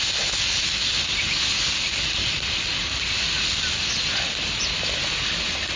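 Melted butter sizzling in a hot frying pan, a steady hiss, with one sharp click about two and a half seconds in.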